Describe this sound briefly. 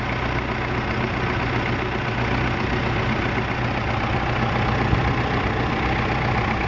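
Diesel engine, out of its vehicle and set on the ground for a test run, idling steadily just after being started.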